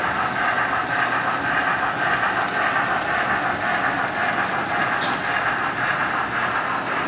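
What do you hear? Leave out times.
HO-scale Märklin model trains running on the layout: the steady whir of motor and wheels on the track as a freight train of wagons rolls past.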